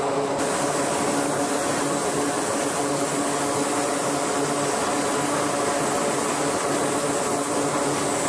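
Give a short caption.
Carrier aircraft engines running: a loud, steady drone with several held tones and a hiss above them.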